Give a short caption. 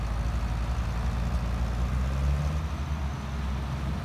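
Ford 4610 and Massey Ferguson 165 tractors' diesel engines running hard together under load, pulling and pushing a loaded sugarcane trolley: a loud, steady engine drone.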